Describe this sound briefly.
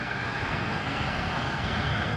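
Boeing KC-46 tanker's two turbofan engines during a touch-and-go.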